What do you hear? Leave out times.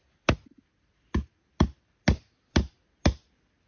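Machete chopping wood.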